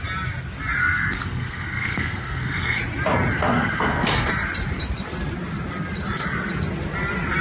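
Birds calling over and over, a short harsh call repeated every second or so, with a few sharp clicks and knocks, the loudest about four and a half seconds in.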